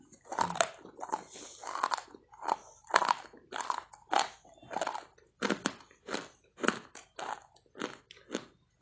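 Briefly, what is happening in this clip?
Close-miked biting and chewing of hard white chalk sticks: crisp, irregular crunches one after another.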